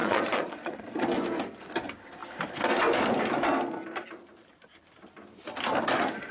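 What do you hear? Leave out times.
Excited terriers whining and yelping in three spells, with knocks and scrapes from corrugated sheets and boards being lifted.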